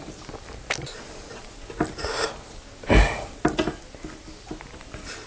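Close-up mouth sounds of a person chewing a mouthful of buckwheat dhido, with fingers scraping and tapping on a metal plate as he eats by hand. A louder thump comes about three seconds in.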